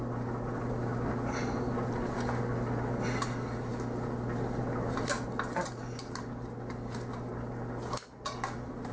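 Metal tongs clinking and scraping against a stainless steel Instant Pot inner pot and the foil-lined cake tin inside it, with several sharp clinks over a steady background hum.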